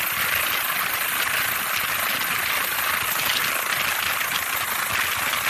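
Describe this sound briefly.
Nepal Army helicopter's turbine and rotor running loud and steady at takeoff power as it lifts off the slope and climbs away.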